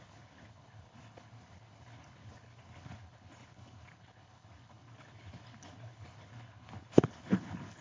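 Two loud knocks about seven seconds in, handling noise from the phone as it is jerked away. Behind them is a quiet outdoor background with faint high chirps now and then.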